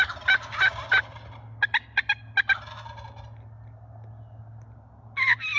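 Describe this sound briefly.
Wild turkey jakes calling at close range in four bouts of rapid, evenly spaced notes.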